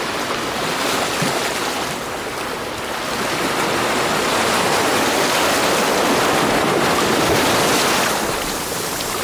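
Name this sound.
ocean waves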